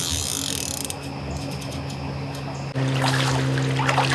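Water splashing and trickling as a hooked carp is drawn in toward the net. A steady low hum runs underneath and steps up abruptly about three seconds in.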